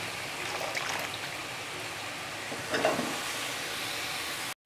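Cauliflower florets sizzling in oily fried masala in a pan, with a steady hiss, while a metal slotted spatula stirs them, making the sound briefly louder about a second in and again about three seconds in. The sound cuts off suddenly near the end.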